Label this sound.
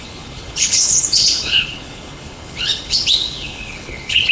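chickadee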